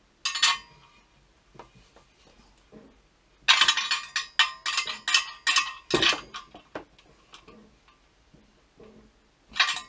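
Lengths of aluminium extrusion clinking and knocking together as they are handled and fitted, with a long steel bolt slid through them. The clinks come in clusters, the busiest rattle about three and a half to six and a half seconds in, and more near the end.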